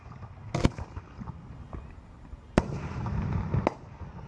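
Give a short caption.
Professional display fireworks firing at close range: a rapid, irregular run of sharp reports from shells launching out of mortar tubes and bursting overhead, with low rumbling between them.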